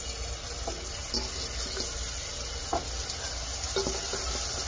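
Raw ground-beef patties going into hot olive oil in a nonstick skillet, frying with a steady sizzle, with several brief knocks as they are set down in the pan.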